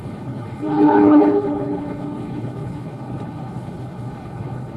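Train air horn sounding a chord blast of about a second and a half, with a second blast starting at the very end, over the steady rumble of the train.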